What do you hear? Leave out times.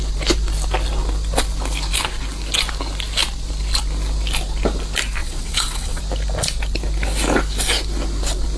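A person biting and chewing crisp fried dough close to a clip-on microphone, with irregular sharp crunches and crackles throughout.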